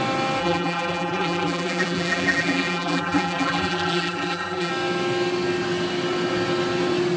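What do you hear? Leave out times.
CNC router cutting a wood sheet.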